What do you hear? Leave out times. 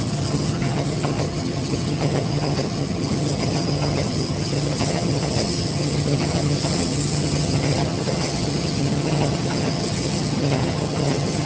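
Tokaido Shinkansen N700A trainset passing close by.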